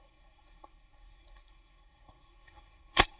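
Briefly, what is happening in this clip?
Writing on a board: a run of light taps and scratches from the writing stroke.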